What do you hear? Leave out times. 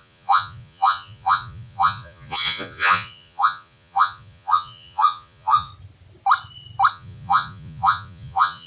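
White-breasted waterhen calls.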